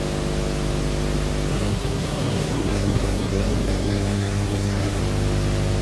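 Steady electrical hum with a hiss behind it. It is the background noise of a transfer of a silent film, with no soundtrack of its own.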